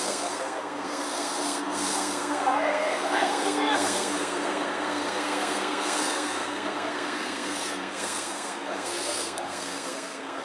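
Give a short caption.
Outdoor football match ambience.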